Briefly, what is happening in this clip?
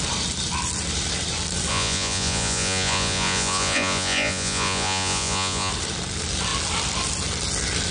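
Amaranth seeds dry-roasting and popping in a large iron wok, rubbed around the metal with a cotton cloth: a steady hiss with light stirring strokes.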